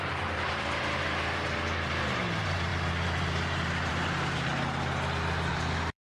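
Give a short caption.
Road traffic on wet, slushy pavement: a steady hiss of tyres with the hum of vehicle engines.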